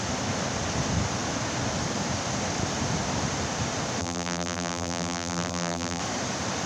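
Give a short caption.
Whitewater rapids of a small river rushing over and between boulders: a steady, even rush of water.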